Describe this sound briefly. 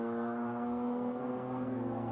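Sports cars passing one after another at speed. The engines rev hard, and the pitch climbs and drops through gear changes and throttle lifts. The sound switches abruptly several times as one car gives way to the next.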